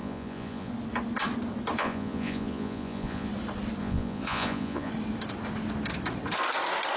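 A few sharp plastic clicks and snaps as trim clips are worked loose from an Infiniti G35's cowl panel and hood seal, over a low steady hum. About two-thirds through the hum stops and a brighter hiss with a faint falling tone takes over.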